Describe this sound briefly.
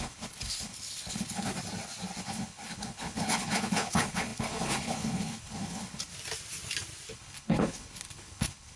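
A liquid glue bottle's nozzle scratching and tapping faintly along paper as a line of glue is laid on an envelope, with light paper rustling.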